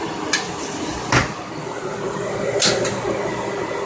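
A few sharp clicks and knocks from handling at a kitchen stove and oven, over a steady hum.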